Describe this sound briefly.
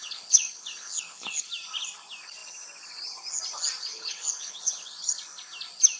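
Busy chorus of small birds chirping: many short, high notes, often in quick runs, with no let-up.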